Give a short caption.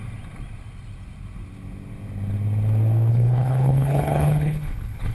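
Exhaust of a 2006 Audi A6 3.2 quattro's V6, mufflers removed with the cats and resonators left in, heard right at the tailpipes through a camera housing. It idles steadily.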